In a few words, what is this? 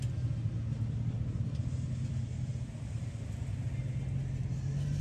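vehicle engine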